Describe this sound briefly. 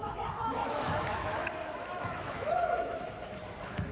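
A basketball dribbling on a hardwood gym floor, with shouting voices through the echoing gym.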